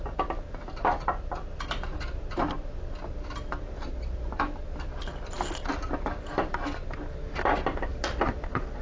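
Handling noise of a cable being pulled through a trolling motor's grommet hole and coiled cord: irregular light clicks, taps and rustling of plastic and rubber parts.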